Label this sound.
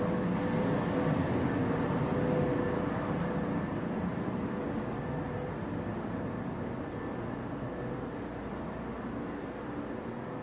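train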